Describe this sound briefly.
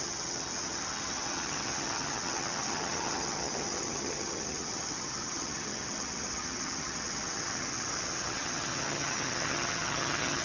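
Boeing 787-10 airliner's twin jet engines running at taxi power.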